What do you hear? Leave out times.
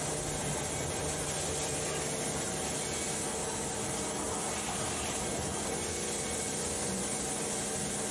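Kitamura Mycenter HX300iF horizontal machining center running under power: a steady hum and whir of its motors.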